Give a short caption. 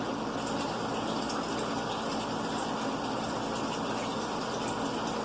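Kitchen faucet running steadily into a sink.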